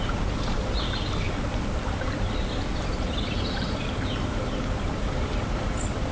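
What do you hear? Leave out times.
Wood pigeon cooing.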